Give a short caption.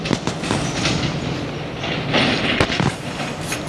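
Heritage electric tram running on a tight loop of track: several sharp clicks.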